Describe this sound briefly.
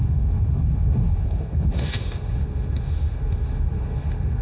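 Car driving, heard from inside the cabin: a steady low rumble of engine and road noise.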